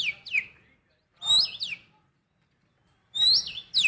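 A caged cucak keling biru songbird repeating female oriental magpie-robin (kacer) calls that it has learned. Three short loud phrases, each a rising whistle that breaks into one or two quick falling notes, about every two seconds.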